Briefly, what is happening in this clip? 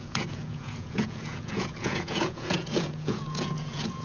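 Fillet knife sawing through a speckled trout's ribs and flesh and scraping on the cleaning table, in quick repeated strokes.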